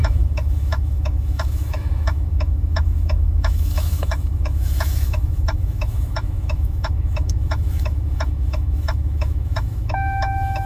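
Turn-signal indicator clicking steadily in the cab of a 2022 Ram truck, a few ticks each second, over the truck's low hum while it creeps forward. Near the end a single steady chime tone sounds, the Active ParkSense alert that a parking space has been found.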